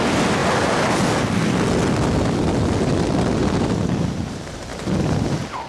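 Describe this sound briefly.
Wind rushing and buffeting over a helmet camera's microphone during a parachute descent under canopy, a loud, gusty noise with a low rumble that swells and dips unevenly.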